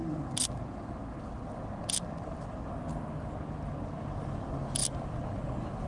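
Aston Martin sports cars driving up the street at low speed: a steady engine rumble with tyre noise on the road. A few sharp clicks sound at irregular moments.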